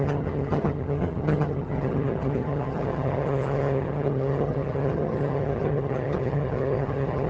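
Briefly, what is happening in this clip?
Running sound inside a Kintetsu 5200 series electric motor car: traction motor and gear whine over a steady rumble, the whine drifting slowly lower in pitch.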